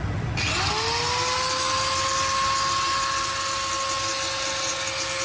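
Handheld angle grinder with a cutting disc switched on about half a second in: its whine rises quickly as it spins up, then holds steady at full speed.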